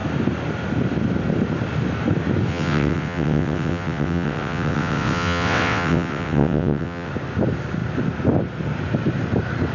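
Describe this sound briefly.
Steady rumble of a car's engine and tyres on the road, heard from inside the cabin while driving, with a few brief louder swells.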